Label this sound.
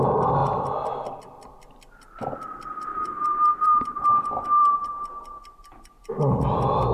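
clock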